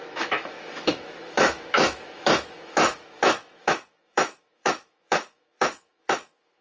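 Hammer blows on a potted ultrasonic fogger unit held against a steel bench vise, each strike sharp with a short metallic ring. A few lighter taps build into a steady run of about two blows a second, which stops near the end and is followed by one more blow after a pause.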